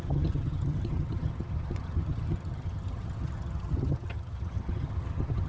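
Wind buffeting the microphone while riding a bicycle: a loud, irregular low rumble over a faint hiss.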